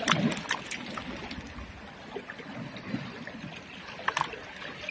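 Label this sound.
fish handling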